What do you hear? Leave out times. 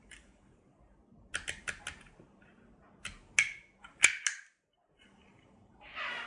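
Handheld embossing label maker at work: the letter wheel clicking as it is turned to each letter, and the handle squeezed shut with a sharp snap to press letters into the plastic tape, about half a dozen loud snaps among clusters of smaller clicks.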